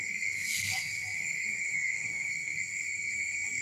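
Steady night chorus of crickets and other insects, a shrill trill held on several high pitches. A short scratchy burst of noise comes just before a second in.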